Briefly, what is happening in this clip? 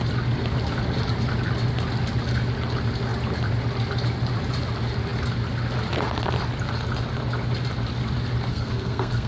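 Steady rain falling in a breezy to gusty wind, with a constant low hum underneath.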